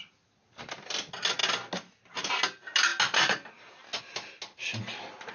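Small tools and wires handled on a workbench: irregular clattering and scraping in bursts with sharp clicks, loudest about two and a half seconds in.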